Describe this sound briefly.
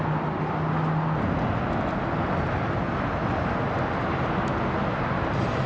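Steady roar of jet airliner engines across an airfield, with a KLM Boeing 747-400 on its landing roll on the runway.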